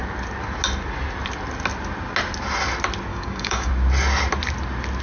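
Metal spoon stirring grated cheese into sour cream in a ceramic bowl: faint soft squishing, with a few light clinks of the spoon against the bowl, the clearest about a half, two and three and a half seconds in.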